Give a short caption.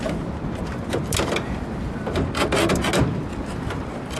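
Gas dryer's sheet-metal front panel and control-panel parts being worked apart by hand: irregular clicks, knocks and rattles as wiring and plastic clips are pulled and pried loose.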